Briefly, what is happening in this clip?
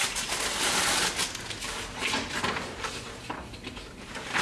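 Light clicks and taps of hands handling vacuum tubes and their cardboard packaging.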